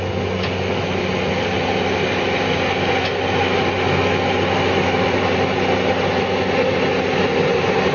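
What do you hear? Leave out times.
McCloskey 621RE trommel screener running.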